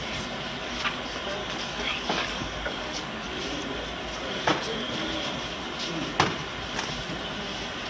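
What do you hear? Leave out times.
Karate sparring.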